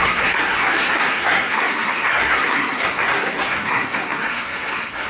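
Audience applauding at the end of a talk, the clapping dying away over the last couple of seconds.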